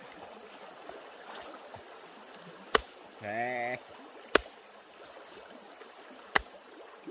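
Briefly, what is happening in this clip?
Shallow stream running over stones, with sharp, scattered knocks of a machete chopping meat on a wooden block, about seven in all.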